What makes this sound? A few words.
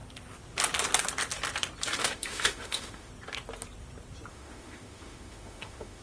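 plastic bag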